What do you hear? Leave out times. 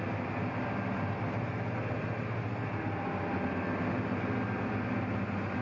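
Sightseeing boat's engine running steadily under way: a constant low hum mixed with the rush of water and spray along the hull.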